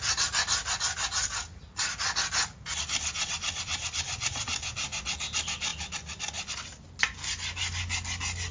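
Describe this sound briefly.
Hand sanding of a part: rapid back-and-forth rubbing strokes of abrasive, broken by a few short pauses.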